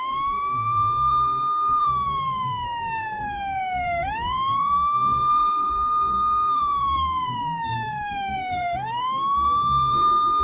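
Siren wailing: the pitch sweeps up quickly, holds for about two seconds, then slides slowly down before sweeping up again, three times.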